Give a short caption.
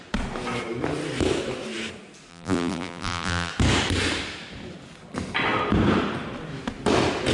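Hands slapping and smearing fat onto a folded sheet of varkey dough on a table, making scattered thuds and taps, with voices in the background.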